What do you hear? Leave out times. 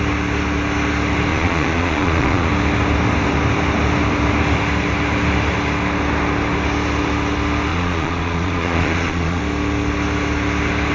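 EbbTide 2400 deck boat's engine running steadily under way, a constant drone over an even rush of water.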